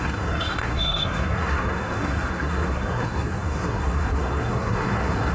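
Heavy machine's diesel engine idling with a steady low rumble, and two short high beeps about half a second in.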